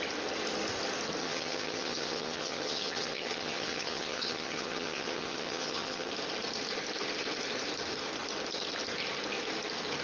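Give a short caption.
Shower running steadily, water streaming down onto a person.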